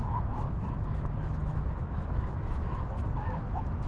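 A dog on a leash giving short whines and yips, over a steady low rumble with faint clicks.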